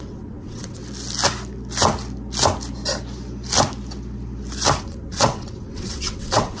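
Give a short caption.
Large kitchen knife chopping green onion tops on a wooden cutting board.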